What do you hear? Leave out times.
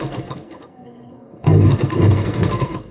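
Domestic straight-stitch sewing machine stitching folded fabric in two short runs.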